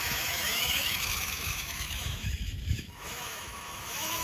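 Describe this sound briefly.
Small electric drive motor and gearbox of a homemade remote-control Swaraj tractor model whining as it runs, the pitch rising and falling as it changes speed.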